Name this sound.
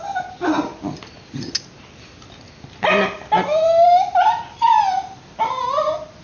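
dog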